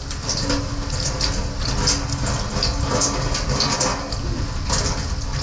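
Water running from a tap over hands being rubbed and washed, splashing into a stainless steel sink with scattered spatters and drips.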